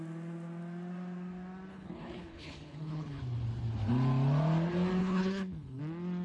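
Volvo 240 rally car's engine at high revs on a gravel stage: held steady and slowly falling at first, then revving up and dropping back several times as the car passes. The sound jumps abruptly twice where the footage cuts between clips.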